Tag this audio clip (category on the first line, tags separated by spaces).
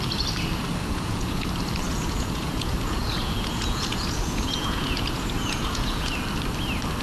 Soundscapes > Nature
raspberry-pi weather-data artistic-intervention sound-installation nature field-recording phenological-recording data-to-sound soundscape modified-soundscape Dendrophone alice-holt-forest natural-soundscape